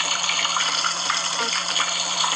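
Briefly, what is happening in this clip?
Steady rain, a dense even hiss of countless small drops with a low steady hum underneath.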